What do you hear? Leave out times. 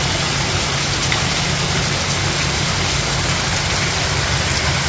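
Heavy rain falling steadily on a lawn, driveway and paving, an even hiss of drops.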